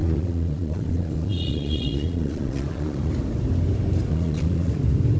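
An engine idling: a steady low rumble. A brief high-pitched tone is heard about one and a half seconds in.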